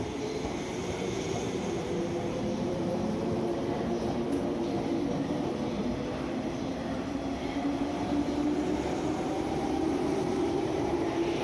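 185 series electric train pulling away from a platform, its MT54 traction motors giving a slowly rising whine over the rumble of the wheels as it gathers speed.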